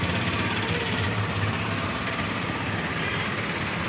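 Steady road traffic noise with a vehicle engine idling.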